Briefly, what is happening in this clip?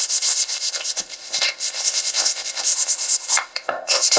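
A stiff brush scrubbing rusty antique wrench parts in soapy water in a plastic bin.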